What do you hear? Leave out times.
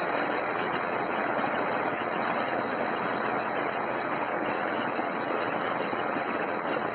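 Steady rush of a small mountain stream running over rocks.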